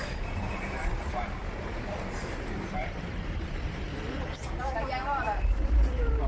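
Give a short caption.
Busy outdoor market ambience.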